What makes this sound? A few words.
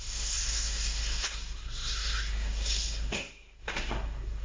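air nozzle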